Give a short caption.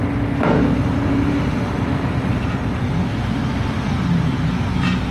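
Sumitomo SH240 log loader's diesel engine running steadily while its boom and grapple move.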